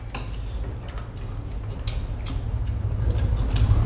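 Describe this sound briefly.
Eating sounds: scattered small clicks and smacks of people eating rice by hand and scraping a spoon on a plate.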